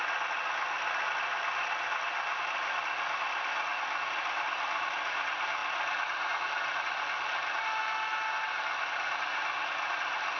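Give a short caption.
ESU LokSound decoder in a Hornby Class 31 model locomotive playing a Class 31 diesel engine sound through its small onboard speaker, running steadily. The sound is thin, with little deep bass.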